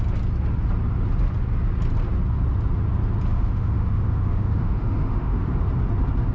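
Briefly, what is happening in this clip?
Interior sound of a 1980 Pontiac Trans Am Turbo's turbocharged 4.9-litre V8 driving at a steady pace: an even low drone of engine and road noise, with a few faint clicks.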